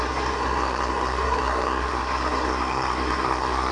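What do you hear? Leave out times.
Small two-stroke engine of a Poulan string trimmer idling steadily while its carburetor screws are adjusted. Late on, the idle speed drops slightly and settles at a new, steady pitch.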